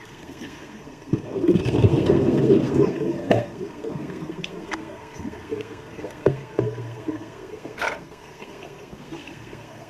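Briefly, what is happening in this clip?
Underwater pool sound picked up by a submerged camera.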